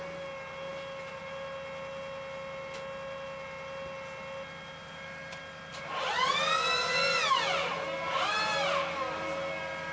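M270 MLRS launcher-loader module drive whining as the rocket pod is moved: a falling whine right at the start, then two whines about five and a half and eight seconds in that rise in pitch, hold and fall away. Under it runs the steady hum of the idling tracked carrier.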